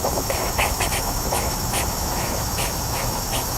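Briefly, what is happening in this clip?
Felt-tip marker rubbing on paper in quick back-and-forth strokes, a faint rapid scratching as a small shape is outlined and coloured in.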